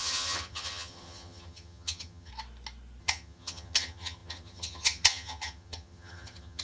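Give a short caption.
A small blade trimming wood fuzz off the slats of an oak floor-vent grille: scattered light clicks and taps of the tool against the slats.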